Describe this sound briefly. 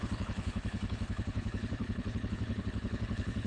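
ATV engine running steadily under throttle.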